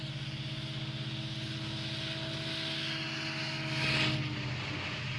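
Diesel locomotive hauling a freight train, its engine running with a steady, pulsing drone as it approaches at speed. About four seconds in, the sound surges loudest as the locomotive passes directly below, with a rush of exhaust and cooling-fan noise. The engine note then fades into the rumble of the wagons behind.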